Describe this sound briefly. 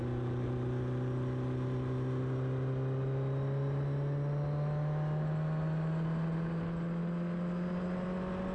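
Kawasaki Z1R Turbo's turbocharged inline-four running through a home-made stainless steel exhaust under way.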